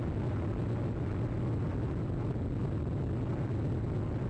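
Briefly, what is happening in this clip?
Steady, unchanging loud noise with a low rumble and a hiss above it, with no distinct events.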